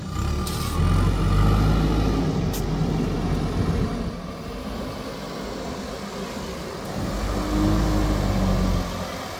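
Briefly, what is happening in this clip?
JCB 3DX backhoe loader's diesel engine running while it drives with a loaded front bucket and lifts it. The engine rises and eases off in revs several times.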